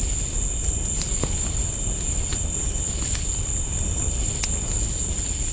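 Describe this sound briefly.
Night insects calling in a steady, unbroken high-pitched chorus, over a low rumble.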